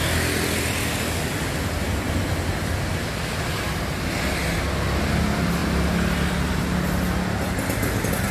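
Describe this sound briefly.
Road traffic: a steady low engine hum of motor vehicles running close by.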